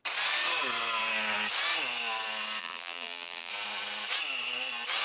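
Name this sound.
angle grinder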